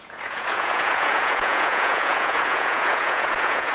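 Audience applauding: a steady wash of clapping that swells in about half a second in and holds, easing off near the end.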